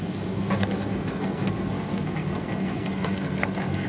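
A tabby cat crunching dry cat food, a run of small irregular crunches, over a steady low hum.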